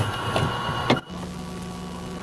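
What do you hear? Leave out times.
Sound of a VHS cassette being loaded into a VCR.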